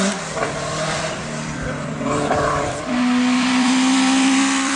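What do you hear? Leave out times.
Race car engines on a hillclimb, revved hard in repeated climbs in pitch that fall back sharply at each gearchange or lift for a corner, as several cars in turn accelerate up the course.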